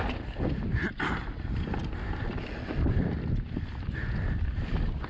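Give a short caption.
Wind buffeting the microphone of a handlebar-mounted action camera, over the rumble and rattle of a mountain bike descending a dirt trail at speed.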